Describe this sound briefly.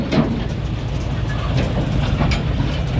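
John Deere farm tractor's diesel engine running steadily.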